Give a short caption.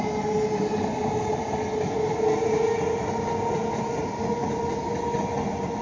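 Eastern Railway EMU local train running past.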